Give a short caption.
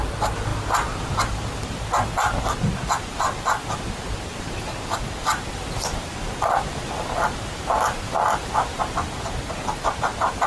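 Dip pen nib scratching on paper while inking in a small black shape.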